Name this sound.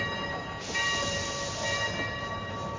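locomotive bell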